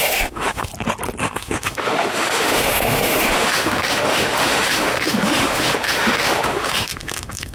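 Wet, watery foley: continuous sloshing and trickling peppered with many small clicks, thinning out to scattered clicks near the end.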